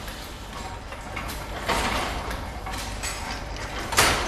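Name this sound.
loom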